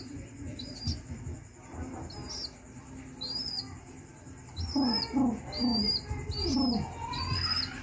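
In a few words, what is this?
pigeon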